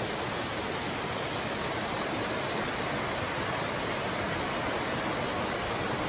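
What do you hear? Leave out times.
A mountain creek rushing over boulders in small cascades.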